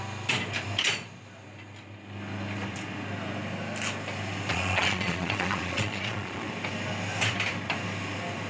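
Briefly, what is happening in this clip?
Small automatic hydraulic plastic injection-moulding machine running through its cycle. The hydraulic unit hums steadily under several clunks and clicks as the mould moves.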